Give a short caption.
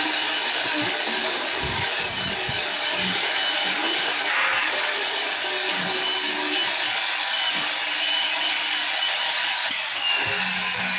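CNC wood lathe cutting a spinning wooden blank into a profiled spindle: steady motor whine with the noise of the cutters chipping the wood.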